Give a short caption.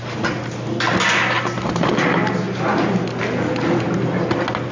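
Indistinct chatter of several people in a large hard-walled room.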